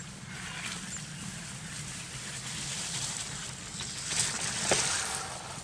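Semi-fat mountain bike's 27.5 x 3 tyres rolling over dry fallen leaves, a crackling rustle that grows louder as the bike comes close and is loudest about five seconds in.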